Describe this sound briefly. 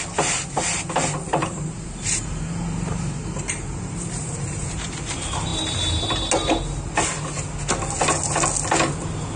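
Kitchen sounds while a paratha cooks on an iron tawa.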